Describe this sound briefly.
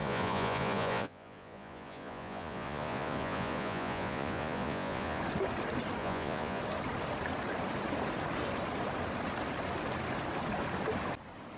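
Mountain stream rushing over rocks as a steady wash of water noise.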